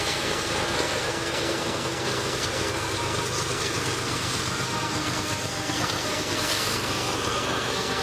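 Diesel freight train of hopper cars passing close by, with mid-train diesel locomotives going past. Their engines drone steadily under the continuous noise of the wheels running on the rails.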